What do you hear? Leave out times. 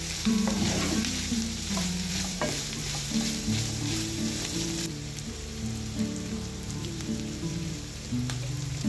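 Ground meat and onions sizzling in hot oil in a frying pan.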